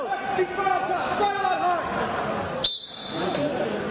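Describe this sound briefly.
Rapid, overlapping squeaks of rubber-soled shoes on a gym floor and mat, over background voices in a large echoing gym.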